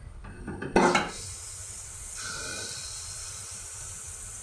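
Palm-fruit fritter batter deep-frying in hot oil in a wok, with a steady sizzling hiss. A brief clatter comes about a second in.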